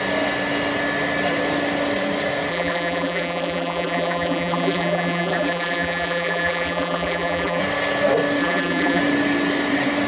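ShopBot CNC router running a cut into a painted wood board: the spindle motor and the dust-collection vacuum make a steady noise with a constant hum. There is a brief louder blip about eight seconds in.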